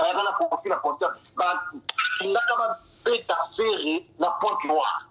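Speech only: a person talking rapidly in short phrases, the voice thin and narrow, as over a telephone line.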